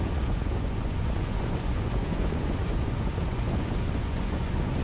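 Steady road and wind noise from a vehicle driving at speed on a paved road, a continuous rushing with most of its weight in the low end.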